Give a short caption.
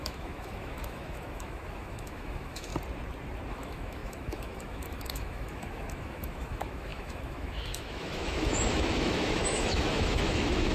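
Thawing, half-frozen woodland stream under slush and ice: a low, steady trickle with scattered small drip-like ticks.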